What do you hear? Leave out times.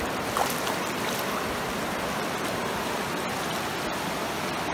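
Steady rushing of a fast-flowing mountain river running over rocks.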